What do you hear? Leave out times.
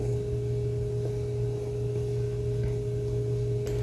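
Small DC motor of a homemade 3D-printed mini water pump running on a 6-volt battery, a faint steady hum on one pitch. A few light clicks come from the clip leads being handled.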